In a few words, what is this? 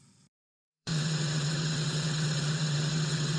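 hum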